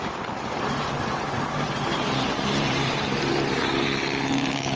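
Motorcycle engine running steadily at cruising speed under a rush of wind and road noise, its note climbing slightly in the second half.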